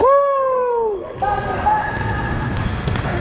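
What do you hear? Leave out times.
Basketball game sounds on a hardwood gym floor: the ball bouncing, sneakers squeaking and indistinct player voices throughout.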